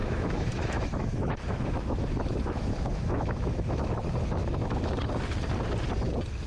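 Wind buffeting the camera microphone on a mountain bike descending a dirt trail, a steady loud rumble broken by frequent short knocks and clicks from the bike rattling over the bumps.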